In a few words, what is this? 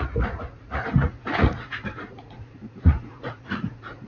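microphone noise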